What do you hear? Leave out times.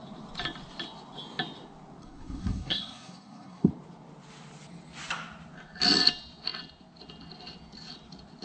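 Scattered metal clinks and taps, some ringing briefly, as a forged connecting rod and its cap are handled and fitted onto a crankshaft journal.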